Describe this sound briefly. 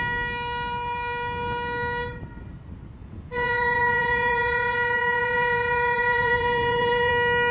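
GM 071 class diesel locomotive's horn sounding two long steady blasts for the level crossing.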